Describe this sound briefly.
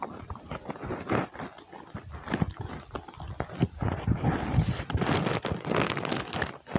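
Irregular crunching and rustling right at the microphone as the camera is handled and moved, with a jacket sleeve brushing close by.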